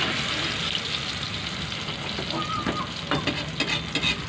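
An eggplant omelette (tortang talong) frying in hot oil in a wok, a steady sizzle that is loudest as it is turned over at the start. From about three seconds in, a metal spatula clicks and scrapes against the wok several times.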